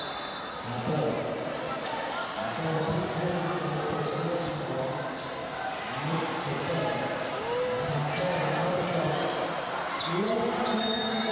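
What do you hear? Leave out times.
Basketball bouncing on a hard court under a large roof.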